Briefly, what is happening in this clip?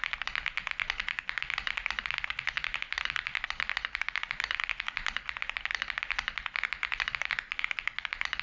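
Fast typing on a Womier RD75 aluminum mechanical keyboard with its stock pre-lubed linear switches and pre-installed PE foam: a dense run of quick, higher-pitched clacks, similar to Legos.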